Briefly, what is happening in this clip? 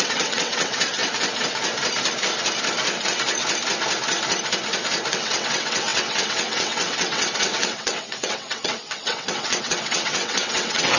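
Mechanical blacksmith's power hammer pounding a red-hot ship's valve on its anvil in rapid, steady blows, flattening the steel.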